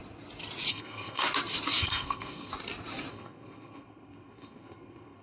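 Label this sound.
rustling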